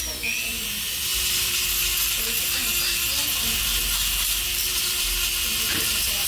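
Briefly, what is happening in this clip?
Electric nail drill running against acrylic nails.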